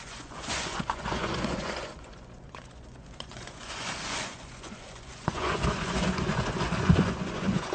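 Shredded paper packing fill rustling as handfuls are pulled from a cardboard box and stuffed into a plastic bag, which crinkles. It comes in bursts with a quieter spell about one and a half to two and a half seconds in, and there are a few soft knocks near the end.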